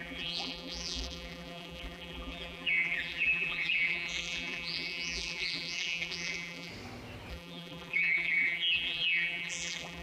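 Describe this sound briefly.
Small birds chirping.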